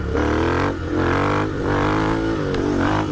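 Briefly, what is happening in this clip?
Motorcycle engine running and being revved.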